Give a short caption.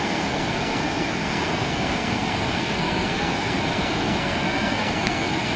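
Steady rushing roar of the Ban Gioc waterfall in flood, heavy water pouring over the falls, even and unbroken.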